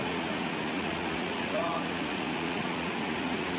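Steady rush of white water pouring over a river weir. A brief voice sound comes about halfway through.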